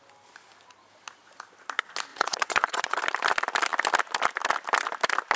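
Applause: many hands clapping, starting about two seconds in after a quiet start and carrying on densely.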